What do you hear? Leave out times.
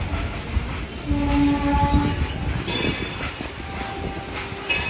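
WAP7 electric locomotive's horn sounding as the express approaches.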